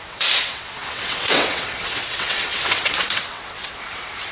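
Handling rustle of paper towel and plastic sheeting as brake fluid is sopped out of a motorcycle brake reservoir. There are two sharp swishes about a second apart, then softer crinkling with a few small ticks.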